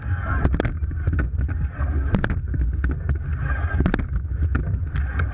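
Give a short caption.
Racing rowing eight heard from its bow: wind on the microphone and water rushing along the hull.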